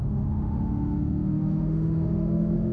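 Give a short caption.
Golf VII GTI Performance's turbocharged 2.0-litre four-cylinder engine under hard acceleration on track, heard from inside the cabin: the engine note climbs repeatedly and drops sharply several times, as with gear changes and lifts into corners, over steady road and tyre noise.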